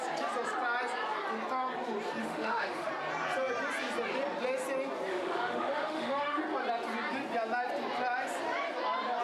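Only speech: a man talking without pause, with other voices chattering.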